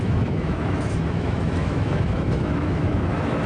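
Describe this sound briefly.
Steady motor-vehicle noise, an engine's low hum holding under a wash of traffic noise.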